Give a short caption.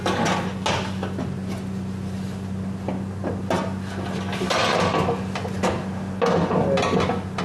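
Car door glass being fed down into the door frame.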